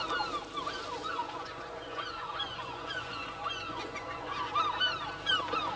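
A large colony of seabirds calling all at once: many short, overlapping honking calls, each sliding down in pitch, without a break.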